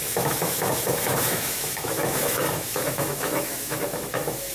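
A spatula stirring and scraping in a frying pan of sizzling butter-and-oil tadka with cumin, chillies and curry leaves: a string of short scrapes and clicks over a light sizzle.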